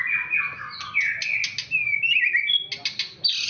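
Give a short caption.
White-rumped shama (murai batu) singing.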